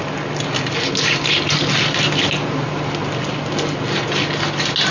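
Knife cutting through parboiled pork belly on a cutting board: faint slicing sounds, busiest between about a half and two and a half seconds in, with one sharp tap about four and a half seconds in.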